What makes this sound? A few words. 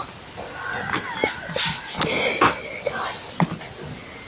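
whispering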